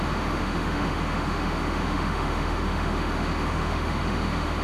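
MRAP armoured vehicle's engine idling with a steady low hum.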